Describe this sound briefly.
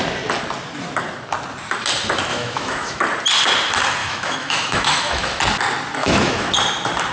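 Table tennis rally: the ball clicking sharply off the bats and the table in quick, irregular succession.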